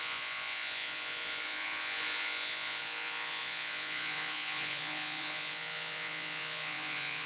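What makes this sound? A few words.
angle grinder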